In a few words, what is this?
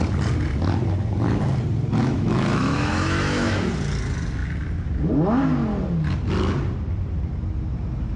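car engine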